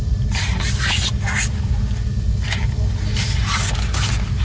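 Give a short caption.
Pages of a glossy photo book being turned and paper rubbing under the hands: irregular soft swishes and scrapes, over a steady low rumble.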